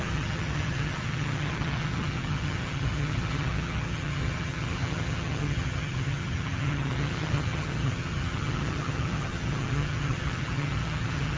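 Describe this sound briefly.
Weight-shift trike ultralight's engine and propeller running steadily in cruise flight, mixed with wind rushing past the wing-mounted camera.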